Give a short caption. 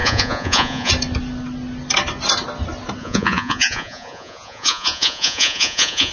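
Hydraulic shop press being pumped to drive its ram down onto a bearing, pressing it onto a sprocket shaft.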